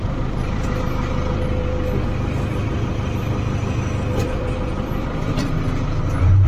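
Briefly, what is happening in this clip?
JCB 3DX backhoe loader's diesel engine running, heard from inside the cab.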